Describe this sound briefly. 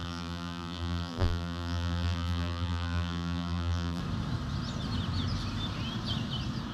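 Sparrows chirping in quick, overlapping short calls.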